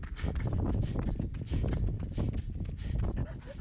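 Wind buffeting the microphone of a handheld camera, with a runner's rhythmic footfalls on a gravel road and hard breathing. It cuts off abruptly about three seconds in, giving way to quieter car-cabin sound.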